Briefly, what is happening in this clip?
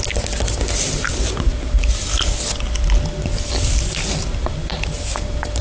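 Long fingernails tapping and scratching on a hard floor: many quick, irregular clicks mixed with short scratchy rustles.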